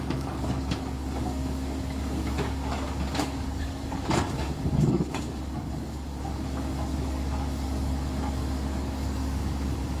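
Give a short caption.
Komatsu hydraulic excavator's diesel engine running steadily under digging load, with frequent sharp clanks and knocks as the bucket digs through wet rock and mud.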